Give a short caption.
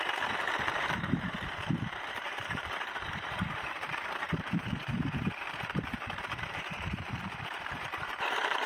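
Battery-powered RC toy sports car driving: its small electric drive motors and gearing whir loudly while the tyres run, with irregular low thumps as it moves and turns. The whir shifts in level a couple of times as the car changes what it is doing.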